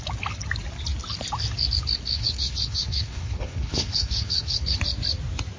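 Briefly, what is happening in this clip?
Water splashing as a boy steps up out of a shallow channel.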